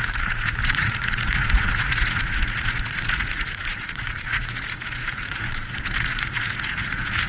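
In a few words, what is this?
snowboard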